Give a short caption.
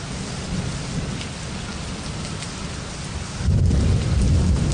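Steady rain with thunder.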